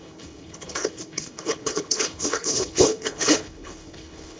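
Drink being sucked up through a plastic drinking straw: a run of short, irregular slurping gurgles that starts about a second in and stops shortly before the end.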